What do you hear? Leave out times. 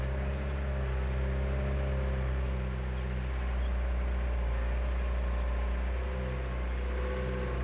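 Truck engine running steadily while driving, heard from inside the cab, its pitch shifting slightly a few times.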